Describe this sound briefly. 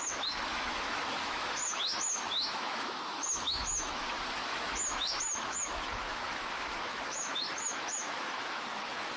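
Steady rush of a waterfall.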